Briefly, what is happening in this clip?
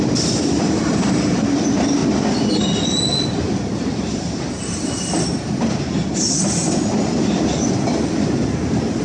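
MBTA subway train rolling through the station, steel wheels clattering on the rails with a steady rumble. A few brief high wheel squeals cut through.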